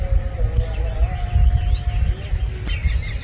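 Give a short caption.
Outdoor ambience.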